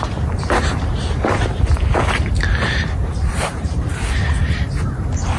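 Footsteps of a person walking across grass, one step about every three-quarters of a second.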